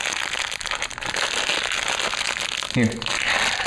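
Thin clear plastic parts bag being handled and pulled open, crinkling with a dense run of small crackles.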